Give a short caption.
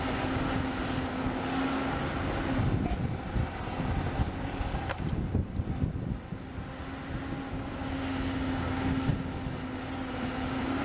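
Hydraulic demolition excavator's diesel engine and hydraulics running with a steady hum and low rumble, with a few short knocks.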